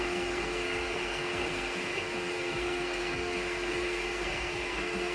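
Geeetech MeCreator 2 3D printer running a print: a steady whir with a couple of held tones, broken by many short stepper-motor chirps that slide up and down in pitch as the print head moves.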